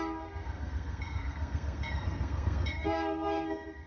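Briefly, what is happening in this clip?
Union Pacific diesel freight locomotives passing close by, their engines rumbling heavily.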